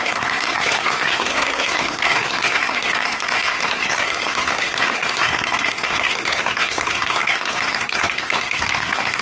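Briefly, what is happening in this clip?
Concert audience applauding steadily.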